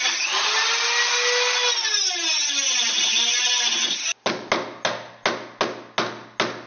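Power tools working an aluminium plate. First a motor whine rises in pitch and then slides down over a couple of seconds. It is followed by about eight sharp, quickly fading knocks, a little under three a second.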